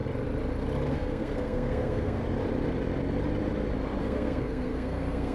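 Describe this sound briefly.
BMW G310GS single-cylinder motorcycle running steadily on a gravel road, heard from the rider's position with heavy wind rumble on the microphone.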